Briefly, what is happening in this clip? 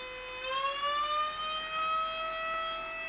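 Homemade Megablaster Jr. mini tornado siren sounding an attack signal through its four speaker horns while it rotates.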